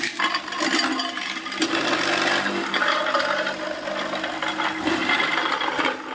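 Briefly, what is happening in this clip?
Blastrac electric floor scraper running, its blade scraping and cracking up old floor tiles over a steady motor hum.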